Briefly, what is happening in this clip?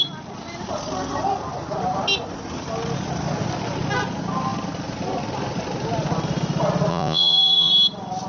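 Busy road traffic.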